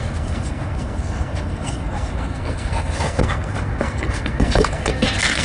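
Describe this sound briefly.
Dogs panting during rough play.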